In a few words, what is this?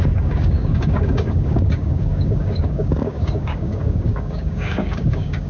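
car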